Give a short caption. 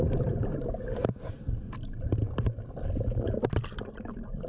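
Underwater gurgling and rumbling of scuba divers' exhaled air bubbles and regulator breathing, heard through an underwater camera housing.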